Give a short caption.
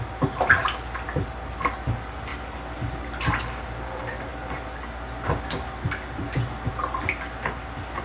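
Wooden spoon stirring a homemade caustic-soda polishing gel in a plastic bucket as the mixture thickens. Faint, irregular slopping of the liquid with scattered light knocks of the spoon against the bucket.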